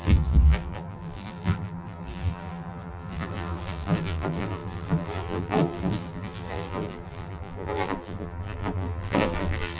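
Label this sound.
car tailgate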